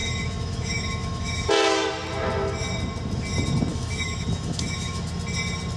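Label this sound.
freight locomotive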